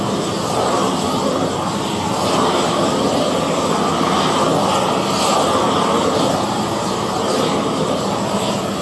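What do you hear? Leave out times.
Propane roofing torch burning steadily, heating a torch-applied roofing membrane.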